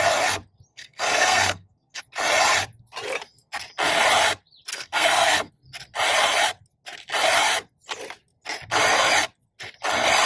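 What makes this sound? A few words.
file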